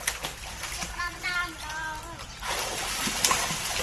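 Children splashing water in a small plastic-lined pool. There are scattered splashes at first, then continuous heavy splashing from nearly three seconds in.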